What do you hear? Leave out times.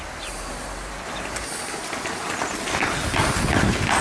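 Footsteps of several people running in trainers on asphalt.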